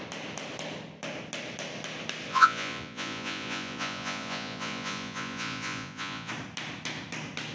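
Rubber mallet tapping a ceramic floor tile again and again, about three or four light taps a second, bedding it into tile adhesive. One sharp ringing clink stands out about two and a half seconds in.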